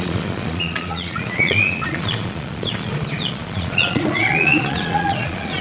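Small birds calling in a morning garden: many short falling chirps and a couple of longer whistled calls, over a steady high-pitched hum.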